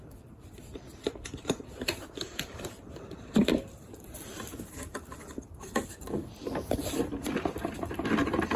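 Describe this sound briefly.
Plastic clicks and clatter of a small bagless vacuum's clear dust canister being handled with the motor off.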